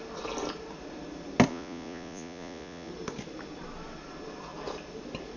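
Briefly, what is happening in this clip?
Fingers squishing and stirring dal in a small steel bowl.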